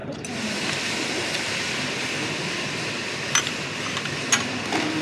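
A steady rushing hiss sets in about half a second in and holds, with a few sharp clinks of metal cutlery against a plate over it.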